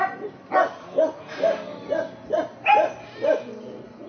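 A dog barking repeatedly, about two short barks a second.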